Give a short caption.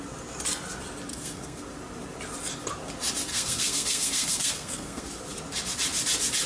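Sandpaper rubbed by hand back and forth over the tip of a thin wooden board, in several bursts of quick strokes with pauses between.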